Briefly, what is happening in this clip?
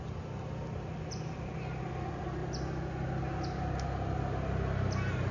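Low engine rumble growing gradually louder.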